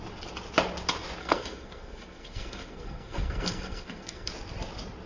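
A few sharp, scattered clicks and taps over a low background rumble.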